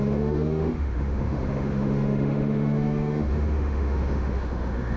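Triumph motorcycle engine pulling under acceleration, its pitch rising through a gear. The pitch drops at an upshift about a second in and climbs again until the throttle eases off about three and a half seconds in, leaving a low drone.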